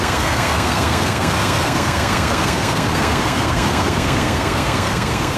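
River rapids rushing: a steady, even wash of white water.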